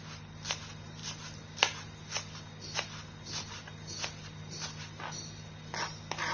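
Kitchen knife slicing thin rounds off a spring onion stalk, each stroke a sharp tap on the cutting board about twice a second, over a steady low hum.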